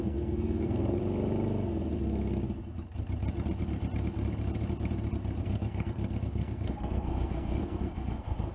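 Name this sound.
motorcycle engine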